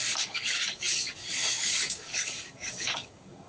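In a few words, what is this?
rustling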